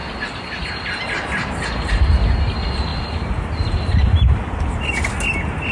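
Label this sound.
lorikeet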